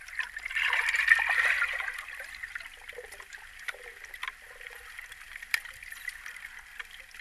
Underwater sounds of Vltava - freezy early evening
Sounds of Smichovs river bank in the very cold early evening. Recorded with two underwater microphones.